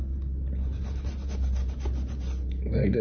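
Kitchen knife cutting through an onion on a cutting board: a quick run of small clicks and rasping scrapes.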